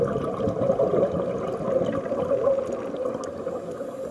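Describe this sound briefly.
Scuba divers breathing through regulators, heard underwater.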